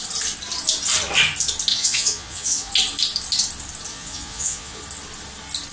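Water from a tap splashing unevenly into a bathroom sink.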